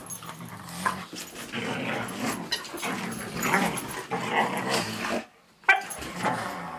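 Siberian huskies play-fighting, growling and grumbling at each other in rough play, with a short lull about five seconds in.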